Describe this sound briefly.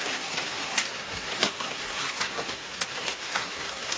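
Small hail and rain pelting pavement and nearby surfaces: a dense, steady patter of countless small hits.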